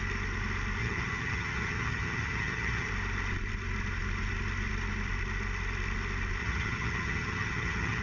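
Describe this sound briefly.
Harley-Davidson Ironhead XL1000 Sportster's air-cooled V-twin heard while riding.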